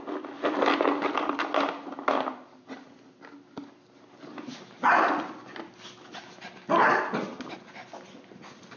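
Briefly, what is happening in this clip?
Small white fluffy puppy yapping in short outbursts.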